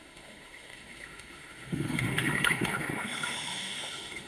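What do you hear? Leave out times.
Scuba diver breathing through a regulator underwater.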